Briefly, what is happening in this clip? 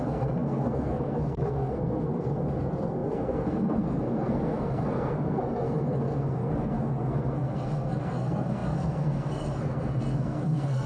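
Tram running on its rails, heard from inside the driver's cab: a steady rumble of wheels and running gear.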